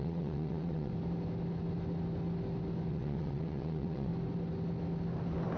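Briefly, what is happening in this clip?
Steady engine drone with a low, even hum, as heard inside an aircraft cabin.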